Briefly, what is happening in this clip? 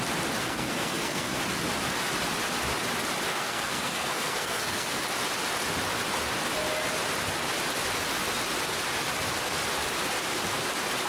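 Heavy rain falling steadily in a dense, even hiss.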